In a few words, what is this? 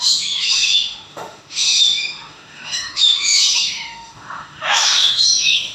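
bird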